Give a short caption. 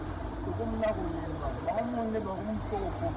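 A man talking steadily over a constant low background rumble.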